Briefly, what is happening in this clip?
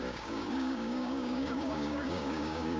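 Two-stroke engine of a 2016 KTM EXC 200 enduro bike, heard up close as it is ridden, its pitch rising and falling over and over as the throttle is opened and closed.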